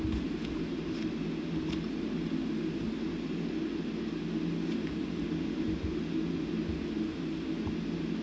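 Steady low background hum of room tone, with a few faint clicks.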